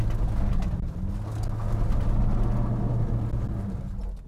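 Mitsubishi Shogun Sport's 3.0 V6 petrol engine, breathing through a cherry bomb exhaust back box, running under load as the car tries to climb a muddy bank in rear-wheel drive without getting up it. The engine sound swells to its loudest about one and a half to two and a half seconds in, then dies away near the end.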